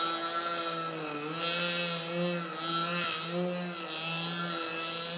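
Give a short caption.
OS .40 FP two-stroke glow engine with a Mac's header, running on a 40-inch RC Yak in flight.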